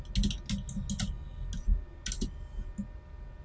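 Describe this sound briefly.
Computer keyboard keystrokes: scattered single clacks and short quick runs of key presses, at an uneven pace.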